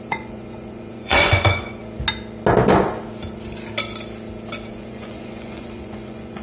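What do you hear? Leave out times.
Wire whisk and spatula working pancake batter in a glass mixing bowl, clinking and tapping against the glass in quick irregular clicks.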